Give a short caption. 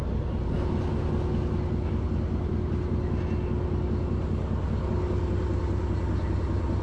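Concrete mixer truck's diesel engine running steadily: a loud low rumble with a few faint whining tones above it.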